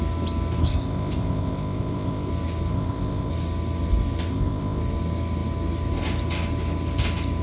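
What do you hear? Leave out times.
Egg incubator running with a steady hum.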